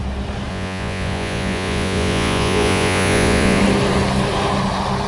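Steady engine drone of a passing vehicle, growing louder to a peak about three and a half seconds in and then easing slightly.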